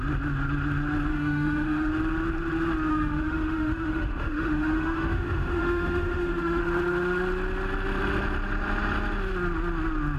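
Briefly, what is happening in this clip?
Racing kart's Rotax Junior Max 125cc single-cylinder two-stroke engine heard onboard at racing speed.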